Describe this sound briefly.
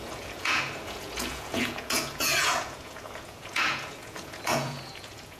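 Steel ladle stirring and scraping a thick cauliflower-and-peas curry around a metal kadai in irregular strokes, now and then knocking against the pan, over a faint sizzle from the pan.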